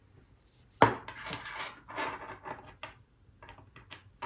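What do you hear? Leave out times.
Handling noise.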